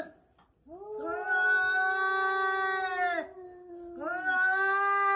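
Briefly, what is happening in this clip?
A cat yowling in three long, wavering wails.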